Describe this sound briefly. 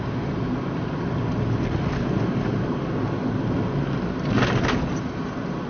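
Electric car driving on a narrow paved road, heard from inside the cabin: a steady rumble of tyres on the road surface.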